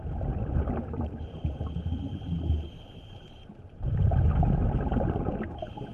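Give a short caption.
Scuba regulator breathing heard underwater through a camera housing.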